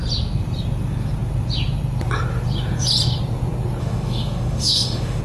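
Small birds chirping, with short high calls scattered every second or so, over a steady low background hum.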